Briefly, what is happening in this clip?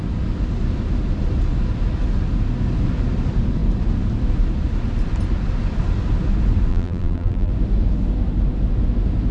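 Steady in-cabin road noise of a car driving on a wet road in rain: low rumble of the engine and the tyres on the wet pavement.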